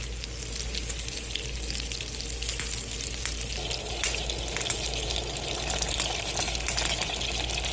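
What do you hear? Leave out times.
Butter melting and sizzling in a hot pan: a steady frying hiss with frequent sharp pops and crackles.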